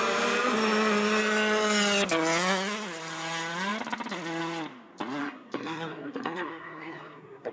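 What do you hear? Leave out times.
Rally car engines at full throttle, revving up and down through rapid gear changes, with a few sharp cracks where the throttle lifts.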